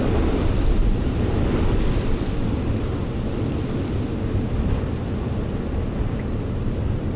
lancken-granitz: neuensiener see - the city, the country & me: reed stirred by the wind
dry reed stirred by the wind during storm
the city, the country & me: march 7, 2013
Lancken-Granitz, Germany, 7 March 2013, ~18:00